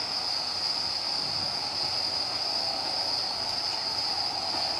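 Crickets trilling steadily in a continuous high-pitched night chorus.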